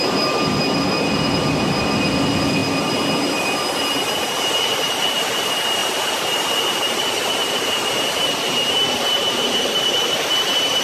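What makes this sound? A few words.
ship engine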